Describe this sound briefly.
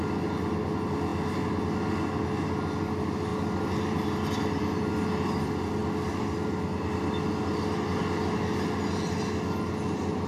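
Large crawler excavators with pipe-handling attachments running their diesel engines steadily as they work, a constant drone with a held hum.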